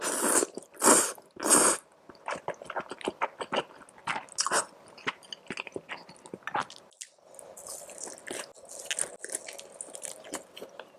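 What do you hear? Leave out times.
Close-miked eating sounds: a rapid run of crisp crunching bites and chewing on crispy fried snacks, with a few longer hissy stretches of noodles being slurped.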